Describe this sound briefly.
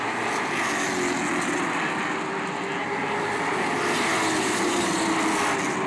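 Race cars' engines on an asphalt short-track oval passing by several times. The sound swells as cars go past, with the engine pitch sliding down as each passes.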